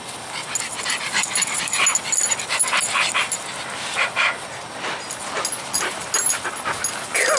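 Pug dog panting at close range, with a short falling whine near the end.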